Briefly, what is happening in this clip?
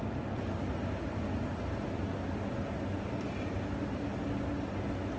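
Cockpit noise of a Cessna Citation CJ3 in the landing flare over the runway: a steady rush of airflow mixed with the running of its Williams FJ44 turbofan engines.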